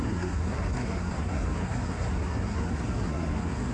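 Steady drone of a Bristell light aircraft's turbocharged Rotax 914 flat-four engine and propeller, heard from inside the cockpit, with the throttle pulled back to idle in a descent while the propeller still turns at about 2,600 RPM.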